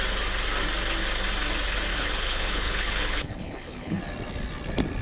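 Inboard marine diesel engine running steadily, heard loud and close in the engine compartment. About three and a half seconds in it cuts to a quieter, gusty rush of wind and water under sail, with a single knock about five seconds in.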